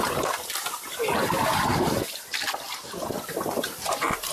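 Water splashing and sloshing, with scattered short knocks and clicks.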